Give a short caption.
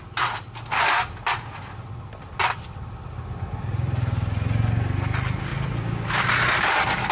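Hand-tool work on a Honda scooter's aluminium CVT cover as it is tapped loose and pulled off the belt drive: scattered sharp knocks and clicks of metal on metal.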